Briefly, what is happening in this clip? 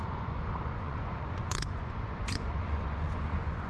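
Beta Xtrainer 300's two-stroke single-cylinder engine idling with a steady low rumble.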